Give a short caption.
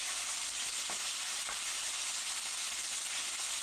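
Marinated beef strips frying in hot oil in a nonstick pan, with a steady sizzle as they are stirred with a wooden spatula.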